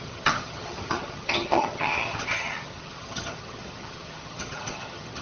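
Plastic bath toys knocking and clicking against each other and the tub: one sharp knock about half a second in, a flurry of clatters over the next two seconds, then a few faint ticks.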